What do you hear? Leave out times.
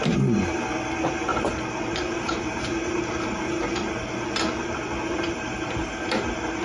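Milling machine table power feed running, a steady motor hum as it moves the table, with scattered light clicks.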